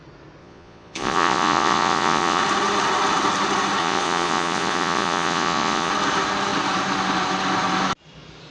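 Electric jug blender switched on about half a second in, its motor running steadily for about seven seconds as it blends mango pieces, sugar and milk into a shake, then cut off abruptly.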